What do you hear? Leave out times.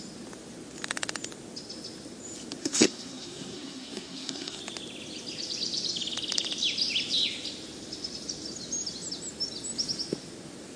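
Black stork nestlings giving high, scratchy calls in bouts.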